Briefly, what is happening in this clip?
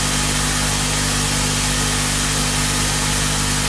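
Steady hiss with a low, even hum underneath: the background noise of the room and recording, with no speech.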